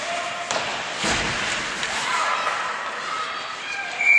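Ice rink game sounds: a heavy thud of stick, puck or player against the boards about a second in, with spectators' voices. Near the end comes a short, loud, high referee's whistle blast stopping play.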